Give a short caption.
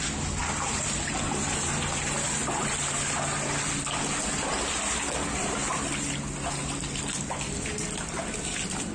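Footsteps wading through shallow floodwater, splashing and sloshing in irregular steps.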